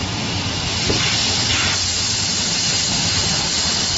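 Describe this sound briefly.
Breath-filled balloon letting its air out through the neck in a steady hiss.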